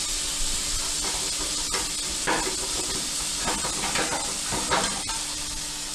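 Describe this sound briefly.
Rohu fish pieces shallow-frying in coconut oil in a covered pan on a low flame: a steady sizzle with scattered sharp pops and crackles.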